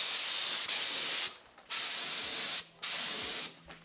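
Compressed-air gravity-feed spray gun hissing as it sprays primer onto a truck's body, in long hisses cut off three times by short pauses where the trigger is let off.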